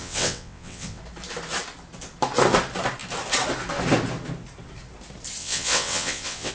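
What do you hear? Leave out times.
Hands handling a cardboard hobby box of trading cards and the card packs inside it: irregular rustling, scraping and light taps.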